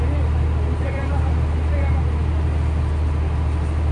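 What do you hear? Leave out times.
Boat engine running steadily, a loud low drone that holds an even level throughout, with faint voices underneath.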